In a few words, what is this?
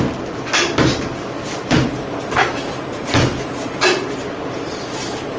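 sword strikes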